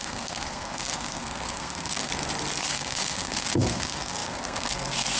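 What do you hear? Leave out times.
Pork belly slices sizzling and crackling on a grill over charcoal.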